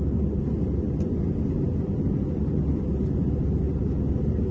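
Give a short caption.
Steady low rumble of an Airbus A320's jet engines and airflow, heard from inside the passenger cabin.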